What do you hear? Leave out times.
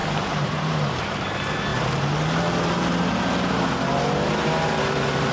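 Jeep CJ Renegade's engine revving up and dropping back over and over.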